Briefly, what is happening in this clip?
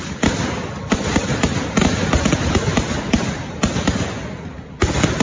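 Kerala temple-festival fireworks (vedikettu).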